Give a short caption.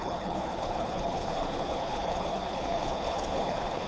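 Camper van's engine and tyre noise heard from inside the cab while driving through a road tunnel.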